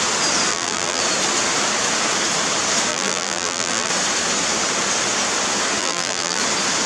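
Heavy rain falling in a steady, continuous hiss, with water pouring off a roof edge.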